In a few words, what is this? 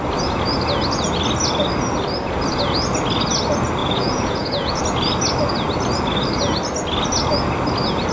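birds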